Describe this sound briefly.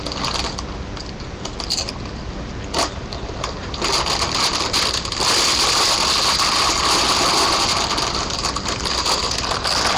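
Siamese cat biting and crunching Doritos, crisp crackling in irregular bursts.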